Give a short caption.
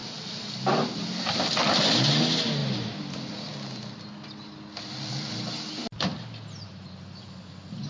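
2007 Toyota Tacoma pickup's engine revving up and down repeatedly as it strains to pull a trailer overloaded with tree-trunk sections.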